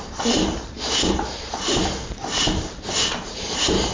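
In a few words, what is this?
bicycle pump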